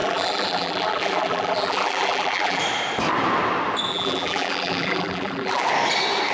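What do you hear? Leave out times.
Squash rally: the ball is struck by rackets and hits the court walls in a run of sharp knocks that echo in the enclosed court, over murmuring voices.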